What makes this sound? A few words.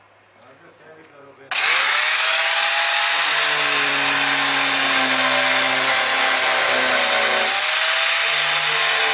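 angle grinder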